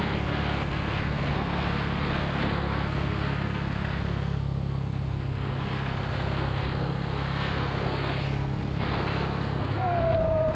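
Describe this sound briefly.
Mahindra Mojo 300's single-cylinder engine running steadily at cruising speed under heavy wind rush over the rider's camera microphone.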